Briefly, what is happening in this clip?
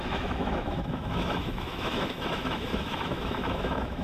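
Steady rushing noise of a snowboard sliding and scraping over groomed snow at speed, mixed with wind buffeting the GoPro's microphone.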